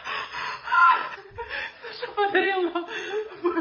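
A woman's excited voice, with wordless exclamations and laughter.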